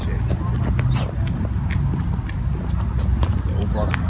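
Footsteps on cracked asphalt: irregular, sharp steps over a steady low rumble.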